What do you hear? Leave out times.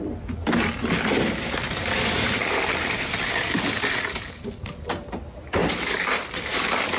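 Ice cubes poured out of a tipped plastic cooler into another cooler over plucked chicken carcasses.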